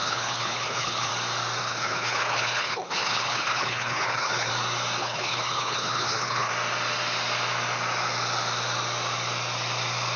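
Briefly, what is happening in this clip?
A 3M 6-inch random orbital air sander running steadily as it is worked across a solid surface countertop, a constant low hum under a broad hiss.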